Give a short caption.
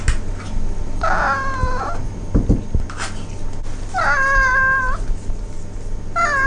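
Ragdoll cats meowing for treats.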